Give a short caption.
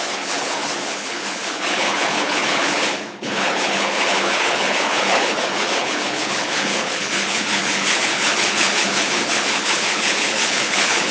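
Hand block sanding of filler on a car's steel body panel with a long sanding block: a steady back-and-forth rasping.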